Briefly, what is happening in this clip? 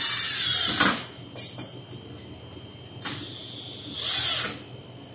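Cordless drill driving screws into the wall.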